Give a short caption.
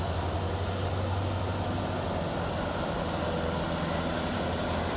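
EP5500 Shark V wood grinder running under load, its engine a steady heavy hum with the grinding of green waste and branches.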